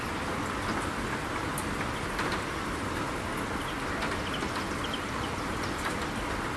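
Soft, steady rain with scattered drops ticking, and a few faint bird chirps in the second half.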